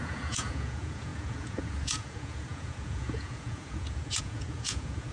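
Hand-held lighter clicked four times, sharp single clicks a second or two apart with the first the loudest, as a tobacco pipe is being lit.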